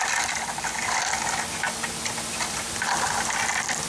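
Plastic LEGO truck and trailer pushed by hand across a smooth tabletop: small wheels rolling with light, irregular clicking and rattling of the bricks, a few louder clicks along the way.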